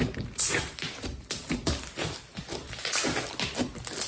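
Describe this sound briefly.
Hands squeezing, poking and pressing a large lump of thick slime: a dense run of small crackling pops and sticky squelches.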